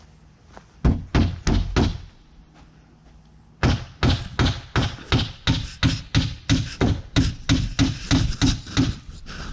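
Hammer driving nails into wooden window trim: a few blows about half a second in, then, after a short pause, a steady run of about twenty blows at roughly four a second.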